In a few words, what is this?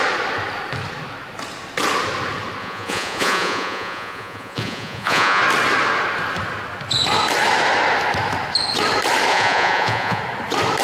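squash ball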